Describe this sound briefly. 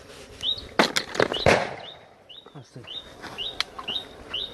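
Shotgun shots at flying doves.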